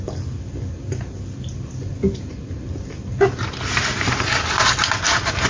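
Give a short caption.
Close-miked chewing of bourekas pastry.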